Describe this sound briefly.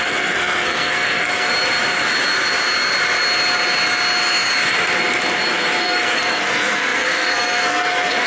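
Shark DuoClean vacuum cleaner running steadily on a tile floor, its motor whine holding one pitch, with gentle swells in loudness as it is pushed back and forth.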